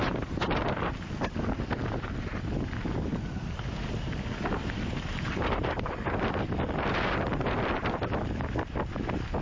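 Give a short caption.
Wind buffeting the microphone of a camera riding on a mountain bike at speed down a loose gravel trail, over the tyres crunching on gravel and the bike rattling over stones.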